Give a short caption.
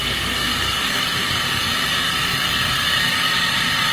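Cordless drill running steadily at constant speed, boring through the canoe's gunwale into the wooden frame of the seat beneath, match-drilling through the existing hole.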